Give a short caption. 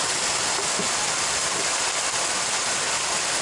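Steady sizzling hiss from a pan of sausage and sauerkraut simmering on the stove.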